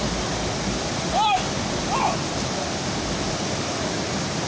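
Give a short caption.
River rapids rushing steadily over rocks, a constant white-water roar.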